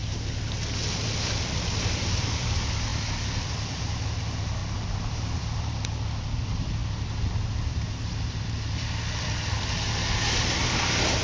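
Heavy rain falling steadily on a flooded parking lot. Near the end a pickup truck drives through the standing water, and its tyres spraying through the flood make the loudest part.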